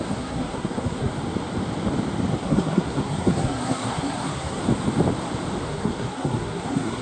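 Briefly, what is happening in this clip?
Surf breaking and washing in, with wind buffeting the microphone in gusts.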